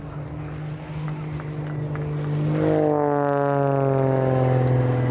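Extra EA-330SC aerobatic plane's piston engine and three-blade propeller passing close, growing louder and then dropping steadily in pitch about two and a half seconds in as it goes by.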